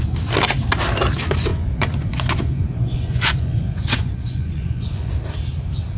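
Rustling and brushing of handling noise, a cluster of short scrapes and clicks in the first four seconds, then quieter. Under it runs a steady high insect trill and a low rumble.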